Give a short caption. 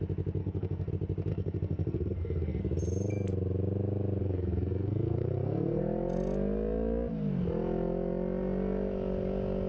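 Yamaha R25's 250 cc parallel-twin engine through a 3Tech custom exhaust while riding, its note climbing and falling back several times as the revs rise and drop.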